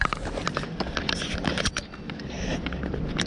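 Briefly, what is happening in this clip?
Bicycle rolling over a dirt road, tyres crunching on grit with many irregular sharp clicks and crackles.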